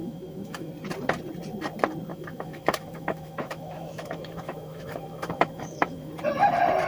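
A rooster crows once about six and a half seconds in, the loudest sound here. Under it, scattered light clicks and taps of a thin wooden stick working rat glue in a tin can, over a faint steady hum.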